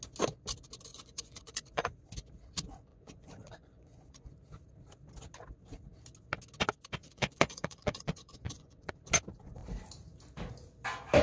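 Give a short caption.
Scattered metal clicks and knocks.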